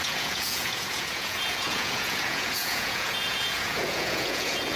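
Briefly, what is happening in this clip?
Heavy road traffic of trucks and cars running and creeping past, with engines and tyres making a steady rumble.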